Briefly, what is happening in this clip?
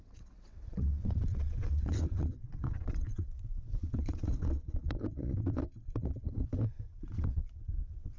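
Rumble of wind and handling on an action camera's microphone, with many scrapes and clicks as a climber grips rock and branches during a scramble.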